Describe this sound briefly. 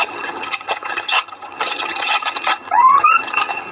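Wrapping paper crinkling and tearing as a small gift box is unwrapped by hand.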